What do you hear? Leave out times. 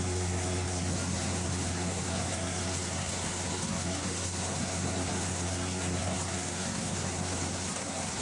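P-51D Mustang's Merlin V-12 engine idling with a steady low drone.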